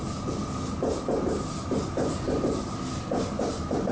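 Dry-erase marker squeaking and rubbing on a whiteboard in a quick, uneven run of short strokes as a word is written out.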